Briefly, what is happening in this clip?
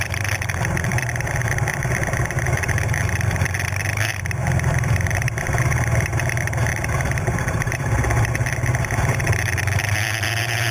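Kymco 250 sport quad's single-cylinder four-stroke engine under way on a dirt track, its engine speed rising and falling repeatedly as the throttle is worked, with wind rushing over the onboard microphone.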